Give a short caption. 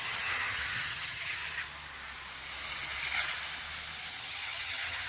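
Volvo S40 driving off through deep mud.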